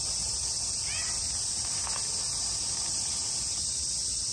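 Steady, high-pitched chirring of a summer insect chorus, unbroken and even.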